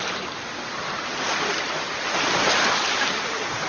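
Ocean surf washing ashore, a wave swelling louder about halfway through.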